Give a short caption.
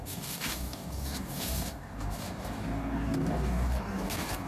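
Paper and stationery being handled close to the microphone.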